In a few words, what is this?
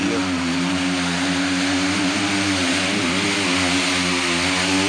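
dirt bike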